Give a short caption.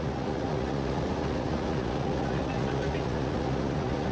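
NZR Dg class diesel-electric locomotive running as it moves slowly along the track.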